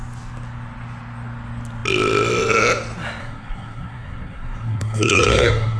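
Two short, breathy vocal sounds from a man, each about a second long, about one and a half and four and a half seconds in, over a low steady hum.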